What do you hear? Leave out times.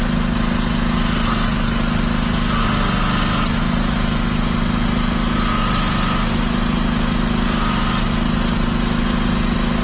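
Small engine of a LUKAS hydraulic power unit running steadily and driving the pump for a hydraulic rescue cutter. Its note changes slightly several times as the cutter's control handle is worked and the blades open under hydraulic pressure.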